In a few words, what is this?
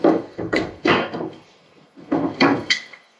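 hand tools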